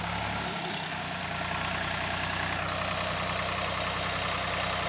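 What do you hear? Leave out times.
Swaraj 855 FE tractor's three-cylinder diesel engine running steadily while it powers the hydraulic tipping of a loaded trolley.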